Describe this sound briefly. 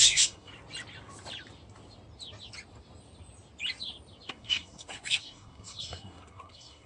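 Flock of budgerigars chirping and chattering.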